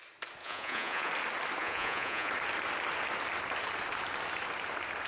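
Audience applauding: the clapping breaks out suddenly just after the start and builds to full, steady applause within about a second.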